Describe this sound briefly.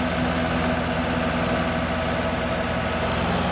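John Deere 6420 tractor's diesel engine running steadily while pulling a discbine mower through standing hay.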